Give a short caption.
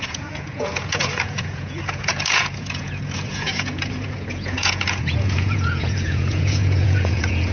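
Bamboo sticks knocking and rustling as they are handled and woven into a cage.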